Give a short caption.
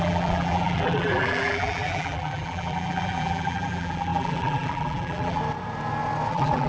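Film sound mix of a monster pickup truck driving through traffic.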